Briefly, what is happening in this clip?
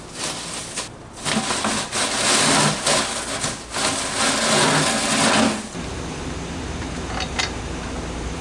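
Curly aluminium lathe swarf poured out of a metal can onto a wooden bench.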